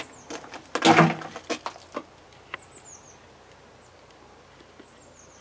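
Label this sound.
camera handling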